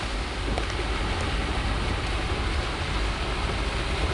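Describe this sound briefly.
Steady hiss of rain falling during a thunderstorm.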